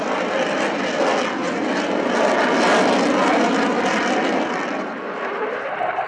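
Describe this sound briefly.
Lockheed F-22 Raptor's twin Pratt & Whitney F119 turbofan jet engines roaring through a display manoeuvre.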